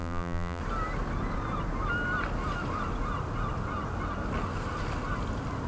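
A flock of birds calling, many short overlapping calls repeated over and over, busiest a couple of seconds in, over a low steady rumble.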